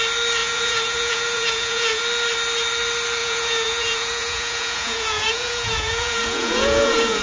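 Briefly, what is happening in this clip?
Dremel rotary tool driving a flex-shaft handpiece, a carving bit grinding into wood with a steady high-pitched whine.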